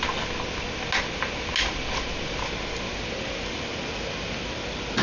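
Soft rustling handling noise with two sharp clicks about two-thirds of a second apart, and a fainter click before them.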